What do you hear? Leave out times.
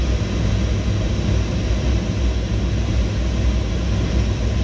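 A-10 Thunderbolt II cockpit noise in flight: a steady heavy rumble of the engines and rushing air heard from inside the cockpit.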